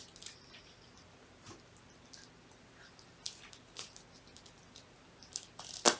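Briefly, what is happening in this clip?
Kittens wrestling on a scratcher mat: faint, scattered scratching and scuffling of claws and paws.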